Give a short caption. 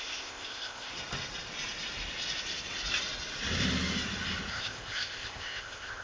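Distant rushing hiss of a radio-controlled Falcon 120 model jet's gas turbine in flight, rising and falling a little.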